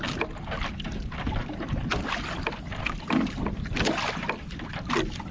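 Water slapping and sloshing against the hull of a small outrigger boat drifting on choppy water, with many short splashes and knocks and wind rumbling on the microphone.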